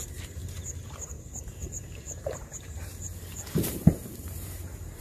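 An insect chirping in short high pulses, about three a second, over a low steady rumble. About four seconds in come two sharp thumps close together, the second the loudest.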